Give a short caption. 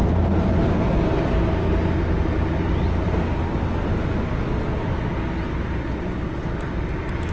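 Steady low outdoor rumble.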